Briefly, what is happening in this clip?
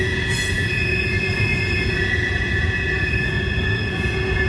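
Empty coal hopper cars rolling by on a sharp curve, their wheel flanges squealing against the rail in several high, sustained tones that drift slowly in pitch, over a steady low rumble of wheels on track.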